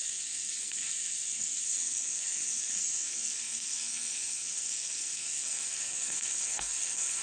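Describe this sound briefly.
Steady high-pitched hiss.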